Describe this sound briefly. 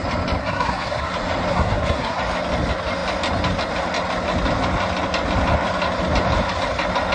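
Caterpillar D6N crawler bulldozers' diesel engines running under load, with a steady low rumble and the rapid metallic clatter of their steel tracks as they push and level sand.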